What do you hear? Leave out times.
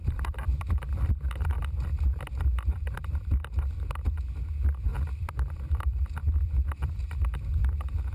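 Heavy wind buffeting on the microphone of a boom-mounted action camera on a formula windsurf board planing at speed, over the continual rush and slap of water and spray against the board.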